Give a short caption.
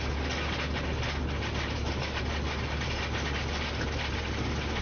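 Grimme RH potato storage bunker unloading into a truck.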